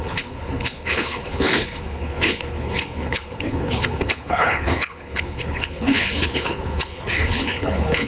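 Close-up eating sounds of a man biting, chewing and sucking meat off a saucy braised goat leg: wet, irregular smacks and slurps, several a second.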